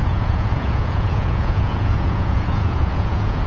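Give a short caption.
Steady low rumble of wind buffeting the microphone.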